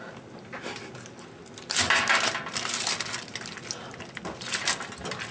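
Aluminium foil crinkling under gloved hands: a few light clicks at first, then dense crackling from about one and a half seconds in.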